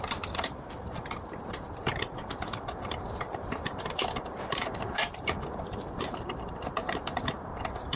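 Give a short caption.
Irregular light metallic clicks and ticks of a spanner working the lower bolt of a rear brake caliper loose.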